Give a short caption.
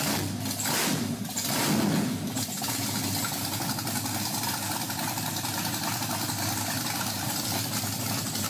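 Chevrolet 350 small-block V8 on an engine run stand, running steadily through open long-tube headers with no mufflers.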